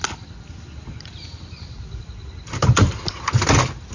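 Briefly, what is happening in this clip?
A hooked fish thrashing as it is pulled out of the water.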